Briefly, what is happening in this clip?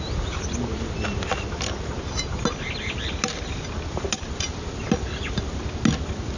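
A heavy cleaver chopping raw mutton shank bones on a wooden chopping block.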